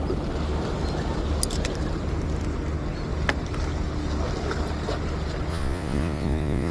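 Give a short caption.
Outrigger fishing boat's motor running steadily at low speed, with wind on the microphone and a few short, sharp clicks.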